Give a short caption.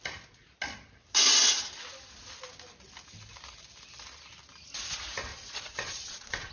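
Dry beans being sorted by hand in a woven tray: small clicks as beans are picked over and dropped.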